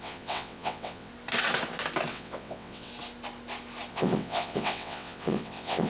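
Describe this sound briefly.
Dry lavender buds poured from a bag through a funnel into a steel pipe, making irregular rustling and crinkling bursts over a faint steady hum.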